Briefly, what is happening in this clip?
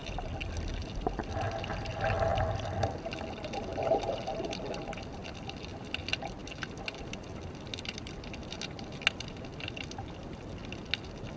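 Underwater reef ambience: a faint, constant crackle of tiny clicks.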